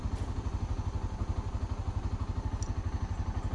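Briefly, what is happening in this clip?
Motorcycle engine idling with a steady, fast, even low pulse.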